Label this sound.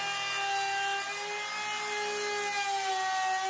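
trim router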